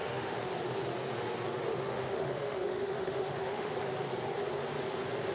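A field of dirt-track sport modified race cars running laps, their engines loud and steady.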